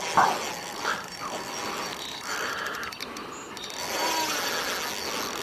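Spinning fishing reel clicking and ratcheting while a hooked common carp is played on 8-pound line, with a sharp click about half a second in.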